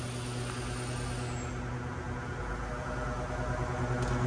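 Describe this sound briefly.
Plant compressed air hissing from a blow gun as it blasts dirt out of an air conditioner's condenser coil.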